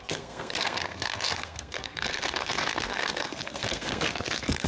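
Crinkly wrapper of a toy packet rustling and crackling as it is torn open and handled by hand, a dense run of small irregular crackles.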